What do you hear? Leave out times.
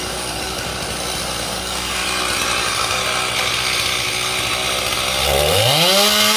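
Stihl two-stroke chainsaw running steadily at low speed with a few light clicks.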